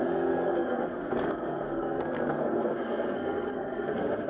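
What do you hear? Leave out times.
Renault 5 GT Turbo rally car's turbocharged four-cylinder engine heard from inside the cabin, running hard at stage speed. Its level swells and dips with throttle and gear changes, over scattered sharp clicks and knocks from the car on the road.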